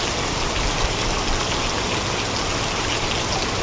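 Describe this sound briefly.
Steady heavy rain falling and pattering on surfaces, an even hiss of countless drops.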